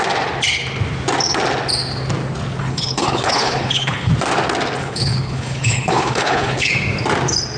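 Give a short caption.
Squash rally.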